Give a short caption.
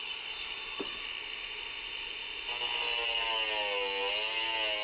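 Cordless Makita angle grinder with a cutting disc slicing through thin sheet steel to cut out body patches.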